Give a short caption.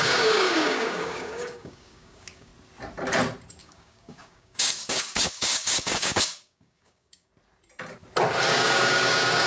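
Small metal lathe running steadily with the spindle turning a steel gear blank.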